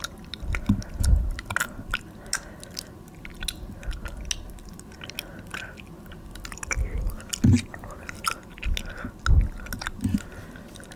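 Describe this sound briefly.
Close-miked mouth sounds and chewing: irregular wet clicks and smacks, with a few louder soft thumps of the jaw.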